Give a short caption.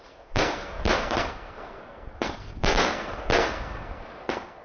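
Consumer fireworks cake firing its shots one after another.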